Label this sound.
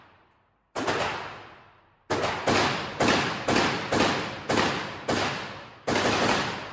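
pistol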